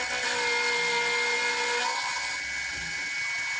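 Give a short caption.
Milling machine spindle running steadily with a high whine while its cutter machines flats on steel round bar.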